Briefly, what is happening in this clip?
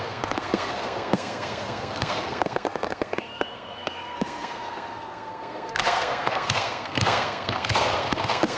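Aerial fireworks going off in quick succession: a dense run of bangs and crackling, with a couple of short whistles.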